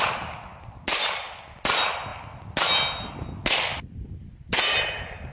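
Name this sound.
pistol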